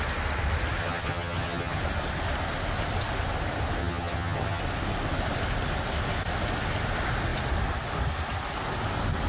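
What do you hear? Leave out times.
Steady rain falling on pavement and lawn, with many small scattered drop ticks over a low, even rumble.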